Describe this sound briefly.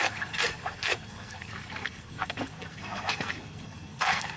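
Shallow muddy water splashing and sloshing as people wade and grope in it by hand. Scattered sharp splashes give way to longer rushes of sloshing.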